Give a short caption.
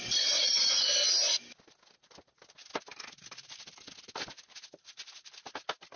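Bench grinder wheel grinding the edge of a steel lawn mower blade in long passes, with three brief breaks when the blade is lifted off the wheel.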